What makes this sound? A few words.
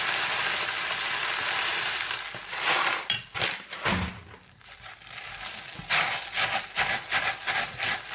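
stirring food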